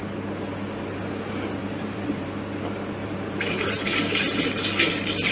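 Water poured from a plastic jug into a plastic fermenting bucket, starting about two-thirds of the way in and running on steadily. The pour tops the must up with water to 23 litres.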